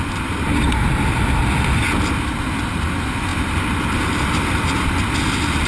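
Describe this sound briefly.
Airflow buffeting the microphone of a paraglider pilot's harness-mounted camera in flight: a steady low rumble that swells and eases.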